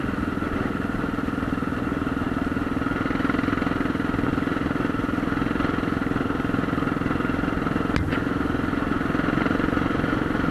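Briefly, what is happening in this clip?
Motorcycle engine running at a steady, even pace while the bike is ridden, heard from the bike itself.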